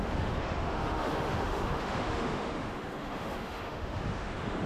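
Ocean swell surging and foaming against a rock ledge, a continuous wash that swells about a second in and then eases, with wind rumbling on the microphone.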